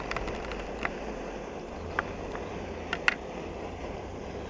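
Portable gas stove burner running steadily under a pot of water, a low rumbling hiss. A few sharp little clicks, the loudest pair about three seconds in.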